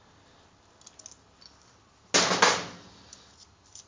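Two sharp metallic clanks about a third of a second apart with a brief ring, like a hand tool set down on a metal workbench, after a few faint clicks of small metal parts.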